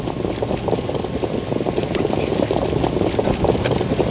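Hoofbeats of a field of Standardbred harness horses coming up to the start: a dense, irregular low patter that grows slowly louder.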